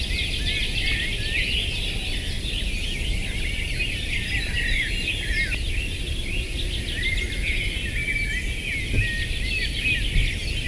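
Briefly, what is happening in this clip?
Chorus of many forest songbirds chirping and singing at once, with a steady high hiss underneath.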